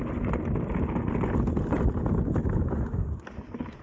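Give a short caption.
Mountain bike, ridden without a chain, descending rough rocky singletrack: tyres rumbling and the bike rattling with many sharp knocks.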